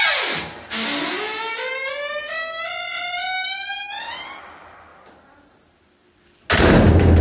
Sound effects > Other
Cell/Vault door open, creak and slam
This is a field recording of a heavy, armoured door opening and closing in a police custody centre somewhere in the North of England. The first 'bleep' is the sound of the access card triggering the lock, followed by the creak of opening, the creak of the door closing on the shutter before the reverberant 'slam' of the door itself closing. Recorded using the iPhone voice memo app with the stock microphone, in a 3x5m concrete room.
carceral-systems, dungeon